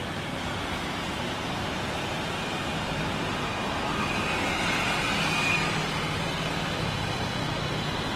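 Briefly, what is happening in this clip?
Steady jet engine noise of a SriLankan Airlines Airbus A330 on final approach, with a faint high engine whine, blended with road traffic noise.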